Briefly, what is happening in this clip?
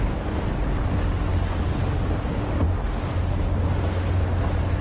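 A tour boat under way: its engine hums steadily under the rush of water along the hull, and wind buffets the microphone.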